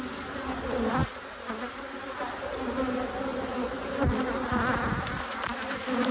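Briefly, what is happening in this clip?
Honeybees buzzing around an open hive, a steady hum with scattered knocks and clicks.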